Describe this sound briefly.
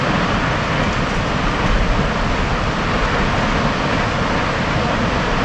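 Tad Fane waterfall's falling water giving a steady, unbroken rushing roar.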